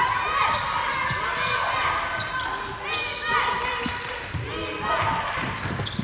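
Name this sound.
basketball game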